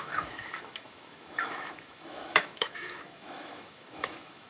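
A spoon stirring a chunky chicken and vegetable stew in a stainless steel pot: soft wet sloshing, with four sharp clinks of the spoon against the pot.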